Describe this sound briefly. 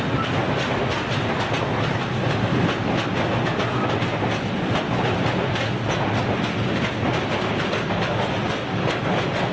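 Freight train of tank wagons rolling past, a steady loud rumble with the wheels clattering in quick succession over the rail joints.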